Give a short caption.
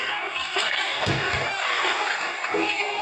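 Water running steadily from a tap into a filled tub, with a few brief low knocks.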